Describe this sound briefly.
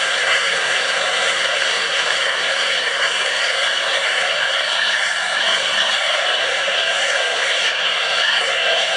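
Underwater pressure-washer jet blasting from the lance nozzle.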